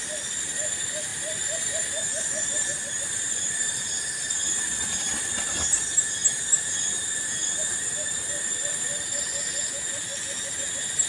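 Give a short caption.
Steady shrill drone of forest insects, several high tones holding throughout.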